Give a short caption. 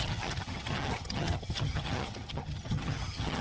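Pregnant Weimaraner nesting before whelping, digging at and rustling the fleece blankets in her whelping box: a long run of irregular scratching and crumpling fabric sounds with brief lulls.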